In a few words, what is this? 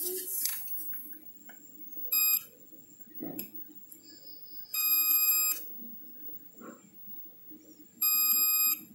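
multimeter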